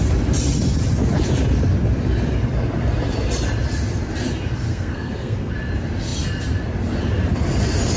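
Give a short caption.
Double-stack container freight train rolling past close by: a steady low rumble of steel wheels on rail, with clicking over the rail joints and brief high wheel squeals now and then.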